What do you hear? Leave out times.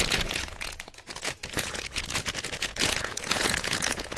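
Plastic packaging around a hard drive crinkling and crackling as it is handled and unwrapped close to the microphone, dense and irregular throughout.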